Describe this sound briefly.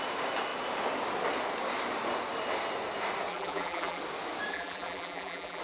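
R44 New York City subway train pulling into an underground station: a loud, steady rumble of steel wheels on the rails with faint wheel squeals.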